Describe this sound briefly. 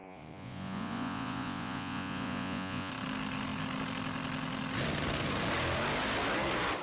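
Drag-racing engines: an engine running steadily in the lanes.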